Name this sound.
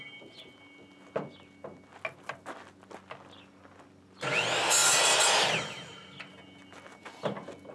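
miter saw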